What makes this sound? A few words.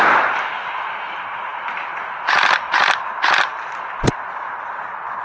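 airsoft gun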